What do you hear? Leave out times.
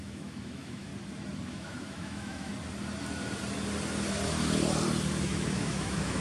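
A motor vehicle approaching and going by.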